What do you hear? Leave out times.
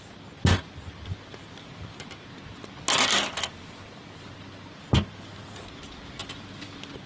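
Raw potatoes being skewered on thin wooden sticks and handled on a steel tabletop.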